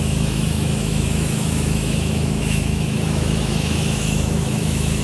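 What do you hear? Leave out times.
Pressure washer engine running steadily under the hiss of a high-pressure water stream from an X-Jet rinse nozzle.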